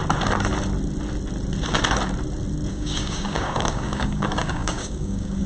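Thin Bible pages rustling and crinkling as they are leafed through, in several short rustles spread over the few seconds.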